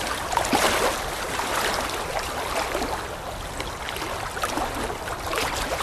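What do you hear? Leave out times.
Water lapping in small, irregular splashes against a shore or hull, with a steady low wind rumble underneath.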